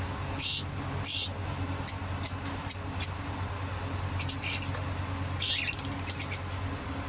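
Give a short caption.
Fischer's lovebirds giving short, sharp, shrill chirps at irregular intervals.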